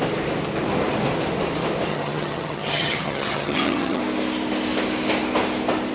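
Diesel locomotive running: a steady engine drone that shifts to a different pitch a little past halfway, with brief high-pitched squeals around the middle.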